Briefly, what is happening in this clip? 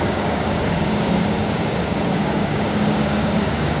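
Steady drone of heavy machinery running.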